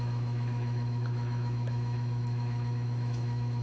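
Steady low electrical hum with evenly spaced overtones and a couple of faint ticks.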